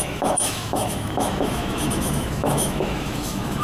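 A marker writing on a whiteboard: a string of short, irregular taps and strokes as characters are written.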